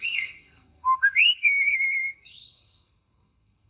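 African grey parrot whistling. A quick rising whistle comes first, then a climbing run of three notes that ends in a wavering held note, and it stops about two seconds in.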